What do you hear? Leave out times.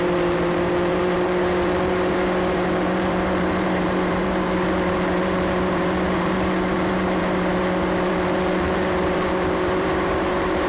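Motorcycle engine running at a steady cruise, its pitch holding nearly constant, under a steady rush of wind and road noise.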